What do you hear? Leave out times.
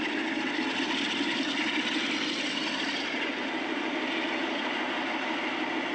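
Steady engine-like mechanical drone with a high whine.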